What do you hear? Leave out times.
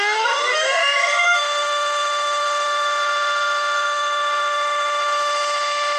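Federal Signal 3T22 three-phase outdoor warning siren sounding its attack signal.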